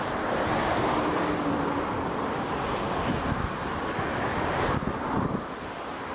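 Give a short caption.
Wind buffeting the microphone over the rumble of an approaching electric express train, the noise swelling as it draws nearer.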